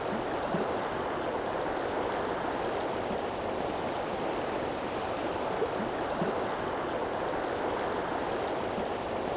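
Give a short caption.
River water rushing steadily, a constant even flow noise with small gurgles now and then.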